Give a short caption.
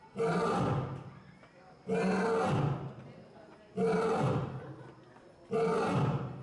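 A lioness roaring.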